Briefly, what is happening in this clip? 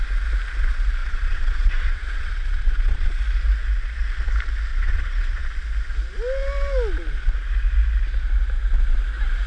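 Wind buffeting a helmet-mounted GoPro's microphone while skiing downhill, a steady low rumble.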